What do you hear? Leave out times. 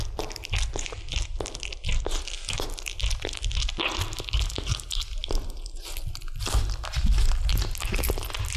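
A kitten gnawing and chewing on a raw chicken drumstick: a dense, continuous run of small crunching clicks.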